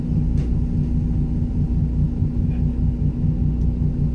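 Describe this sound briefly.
Boat engine running steadily, a loud low rumble with a hum.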